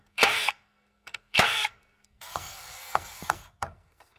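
Metabo cordless 21-degree framing nailer firing twice, about a second apart, driving full round-head nails to tack a sheathing panel to the framing. Near the end come several light hammer taps on the sheet.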